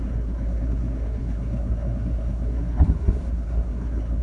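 Artillery ammunition exploding at a depot: a steady low rumble, with one sharp blast about three seconds in.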